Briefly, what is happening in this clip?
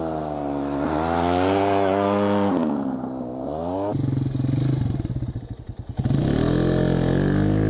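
Four-wheeler (ATV) engine running and revving, its pitch rising and falling again and again as the rider throttles up and eases off.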